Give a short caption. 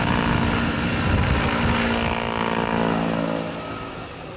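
Electric Vario CH-47 Chinook scale model tandem-rotor helicopter flying a close pass: a steady whine from its drive with the swish of its two rotors.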